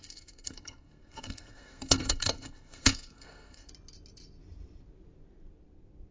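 A run of sharp clicks and light rattling of small hard objects being handled, sparse at first, then thickest and loudest around the middle with one sharp click standing out.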